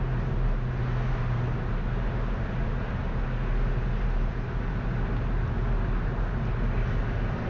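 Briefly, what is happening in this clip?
Volkswagen Jetta engine and tyre and road noise heard from inside the cabin while cruising, a steady loud drone whose engine note steps in pitch a few times.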